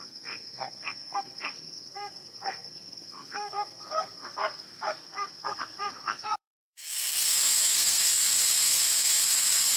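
Flamingos calling: a rapid run of short nasal honks over a steady high tone. The calls cut off about six and a half seconds in, then a snake hisses loudly and evenly for about five seconds. The hiss is the loudest sound.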